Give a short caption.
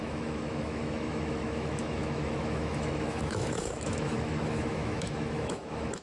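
Metallic clinks and knocks of tools and parts being handled during work on a CNC machine.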